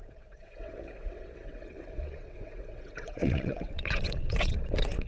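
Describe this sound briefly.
Muffled underwater water noise around a snorkeler's camera.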